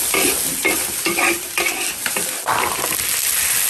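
Metal spatula scraping and tossing shredded vegetables and green soybeans around a wok, over a steady sizzle of frying; the scrapes come irregularly, about every half second.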